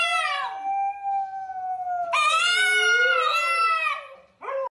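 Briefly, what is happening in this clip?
Shiba Inu howling: three long drawn-out howls whose pitch slides down, rises and wavers.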